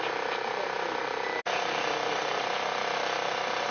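Steady, fast mechanical rattle, broken by a very short dropout about one and a half seconds in.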